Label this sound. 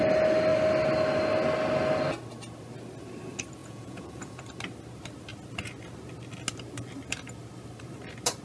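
bench fan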